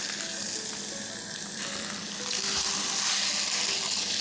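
Opened squid body searing in a red-hot oiled pan: a steady sizzle that grows louder about two and a half to three seconds in.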